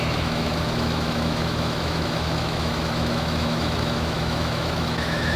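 Steady low mechanical hum with several low held tones, like an idling engine; a thin high tone comes in near the end.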